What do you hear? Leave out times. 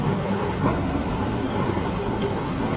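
Cabin sound of a 2010 NABI 40-foot suburban transit bus underway.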